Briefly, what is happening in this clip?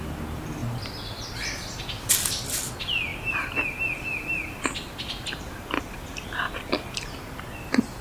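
Birds chirping: scattered short calls.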